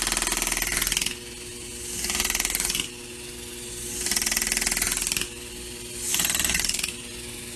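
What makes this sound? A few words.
engraving tool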